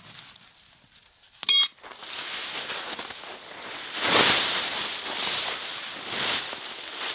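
Tent fabric being gathered up and shaken, rustling and flapping in loud swells. It is preceded about one and a half seconds in by one short, sharp clink.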